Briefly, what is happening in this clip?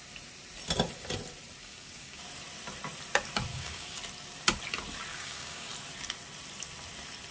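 Oil sizzling steadily as battered strips of vegan ham deep-fry in a pan, with a handful of sharp clicks and knocks.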